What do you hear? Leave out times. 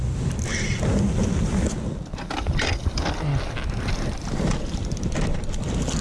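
Wind rumbling on the microphone while a spinning reel is cranked to bring in a hooked lake trout.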